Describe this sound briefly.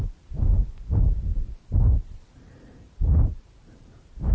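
Short puffs of breath blown directly onto a foam-covered microphone, each a brief low rumbling whoosh, about nine in all with some in quick succession and longer pauses between the later ones.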